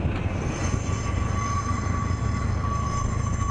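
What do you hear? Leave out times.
Harley-Davidson touring motorcycle riding at road speed: a steady low engine drone under rushing wind.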